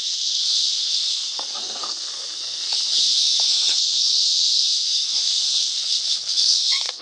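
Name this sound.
insects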